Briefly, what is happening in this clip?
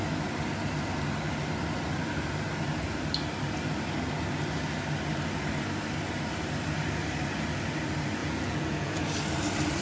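A steady mechanical hum, with soft wet squelching as brown bread slices are worked through thick gram-flour batter by hand.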